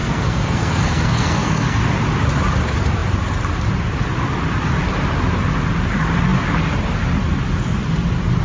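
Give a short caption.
Steady road traffic: the low rumble of car engines and tyres on a city street.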